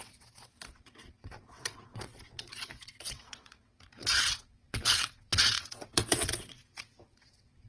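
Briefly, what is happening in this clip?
A handheld adhesive tape runner drawn across card stock in four groups of several quick strokes, with paper and card handled more quietly between the groups.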